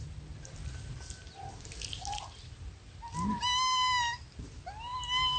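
A cat meowing twice: a longer meow about three and a half seconds in, then a shorter one that rises and falls in pitch near the end.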